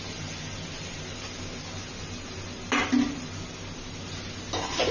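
Two sharp clinks of steel kitchenware about three seconds in, then the slotted steel spatula clattering and scraping in a nonstick pan as crushed roasted peanuts are stirred into potato and spinach, over a faint low hum.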